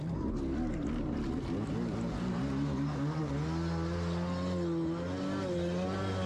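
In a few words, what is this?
jet ski engine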